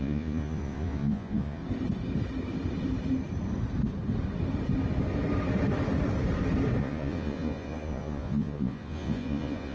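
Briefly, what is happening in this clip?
ÖBB Railjet passenger coaches rolling past as the train pulls away: a steady rumble with the wheels clacking over the rail joints, the clacks coming more often as it gathers speed.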